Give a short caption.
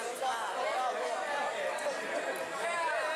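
Crowd chatter: many voices talking at once, overlapping and indistinct, with no drumming.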